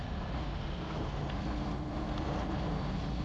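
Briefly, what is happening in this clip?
Diesel tractor engines running, their pitch shifting as they work.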